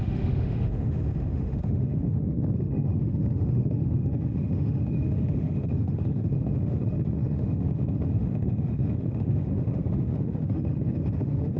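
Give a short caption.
Helicopter engine and rotor noise heard inside the cabin.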